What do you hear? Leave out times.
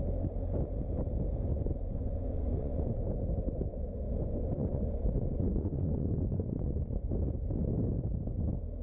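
BMW R1250GS Adventure's boxer-twin engine running at a steady cruise while riding, mixed with heavy wind rumble on the microphone.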